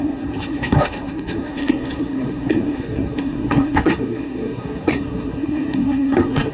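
Handling sounds of brushing PVC solvent cement into a PVC pipe fitting: about nine sharp clicks and knocks at uneven intervals as the brush dabs the cement can and the fitting is turned in the hands, over a steady low hum.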